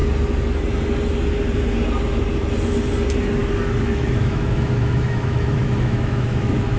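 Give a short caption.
Case IH 5088 combine heard from inside its cab while harvesting soybeans: the engine and threshing machinery running in a steady, loud drone with a steady hum over it.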